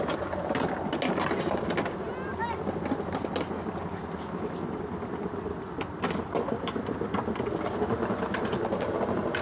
Sunday afternoon, former Tempelhof airport, skaters practising
(Sony PCM D50)
Germany, 20 October 2019